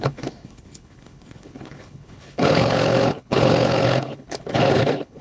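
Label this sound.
sewing machine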